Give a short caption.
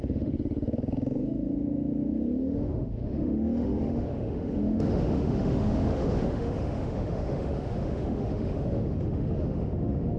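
Supermoto motorcycle engine accelerating in several pulls, its pitch rising through each gear with shifts between, over a steady rush of wind noise on the microphone from riding speed.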